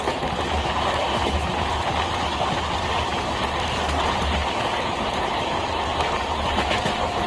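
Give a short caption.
Dhauli Express passenger coach running along the track, heard from aboard the moving train: a steady, continuous noise of wheels on the rails.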